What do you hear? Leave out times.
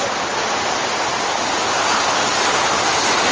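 Large ocean surf breaking.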